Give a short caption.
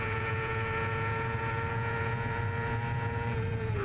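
Sport bike's engine at racing revs, heard onboard. It holds high and steady.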